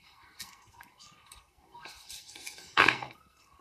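Table knife scraping and tapping as it spreads filling over a split bread roll on a ceramic plate, then a loud, short clatter of the knife against the plate about three seconds in.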